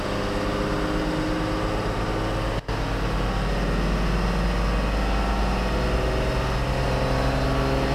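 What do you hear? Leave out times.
12-valve Cummins inline-six turbo diesel running on a chassis dyno, with its rear wheels turning the rollers.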